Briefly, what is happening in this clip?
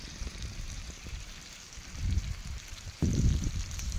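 Seafood sizzling on a hot steel plancha over a wood fire, a steady hiss with occasional low thumps.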